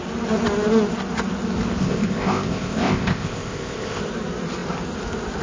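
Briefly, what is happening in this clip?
A Buckfast honeybee colony in an opened hive buzzing steadily, a low continuous hum, with a few light knocks.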